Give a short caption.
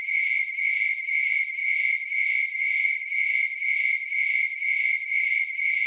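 Crickets chirping: one high note repeated in a fast, even rhythm without a break.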